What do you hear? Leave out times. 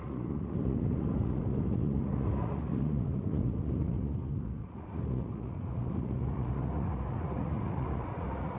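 Jet noise from a formation of eight KAI T-50 trainer jets, each on a single General Electric F404 turbofan, heard from the ground as a steady rumble.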